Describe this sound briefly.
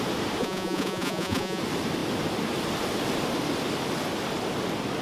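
Ocean surf breaking and washing over rocks: a steady, even rush of white water.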